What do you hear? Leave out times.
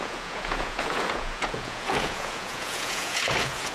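Black plastic tarp crinkling and rustling as it is spread out on the deck, in several louder crackling bursts, with wind rumbling on the microphone.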